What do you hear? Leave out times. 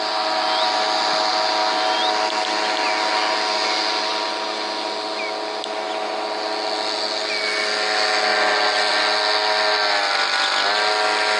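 Small outboard motor running steadily on a boat under way, growing louder as the boat comes closer.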